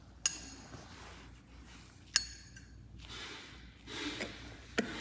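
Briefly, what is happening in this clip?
Small hard clinks and taps of nail-salon tools and containers: two single clinks with a short ring.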